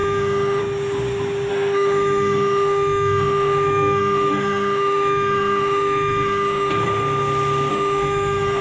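AKM1325 CNC router's spindle whining at a steady pitch while the bit engraves circular grooves into a laminated board, with the rasp of cutting beneath. The sound eases off a little about half a second in and picks back up about one and a half seconds in.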